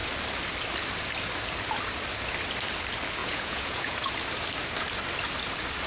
During a long and sad rain, I'm a refugee inside an old wash-house. The Drouette river is flowing quietly. White Wagtail are shouting, quickly a Common Kingfisher is flying.